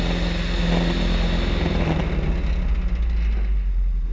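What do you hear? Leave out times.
Thorp T-18 light aircraft in flight: steady engine and propeller drone with air rushing past the wing-mounted camera.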